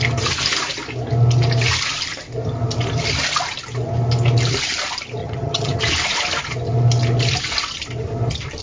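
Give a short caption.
Panasonic 16 kg top-load washing machine agitating a load of jeans in its final rinse.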